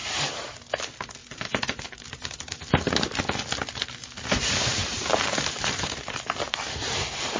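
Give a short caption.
Dry vacuum dirt, a mix of lint, fine dust and paper confetti, being crushed and crumbled by hand. It makes a dense run of small, irregular crunches with no motor running.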